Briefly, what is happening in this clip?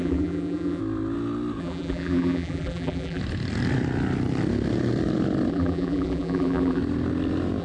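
Dirt bike engine running under load on a trail ride, its pitch rising and falling as the throttle is opened and eased off, with brief drops a few times where the rider backs off.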